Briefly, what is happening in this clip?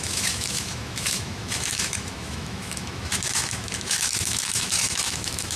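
Crinkling, tearing and rustling of the plastic packaging of an instant ramen cup, a long run of small crackles.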